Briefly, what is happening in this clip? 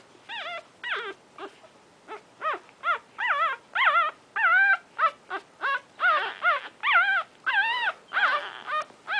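Week-old Shorkie Tzu puppies whimpering and squeaking while nursing, in short high calls that bend up and down.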